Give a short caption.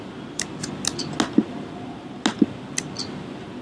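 Computer keyboard and mouse clicks: about a dozen sharp, irregular clicks.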